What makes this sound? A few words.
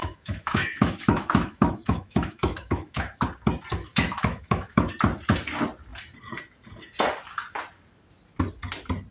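hammer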